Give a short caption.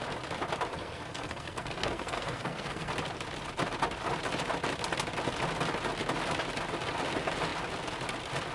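Light rain falling on a 2001 Pontiac Grand Prix, heard from inside the car: a dense, steady run of small, sharp drop impacts on the car's body.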